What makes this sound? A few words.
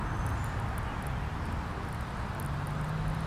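engine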